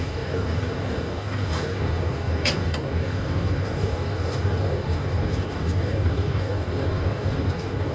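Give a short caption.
Vegetables cooking in a cast-iron pot and being stirred with a wooden spatula: a few scattered light knocks and clinks over a steady low hum.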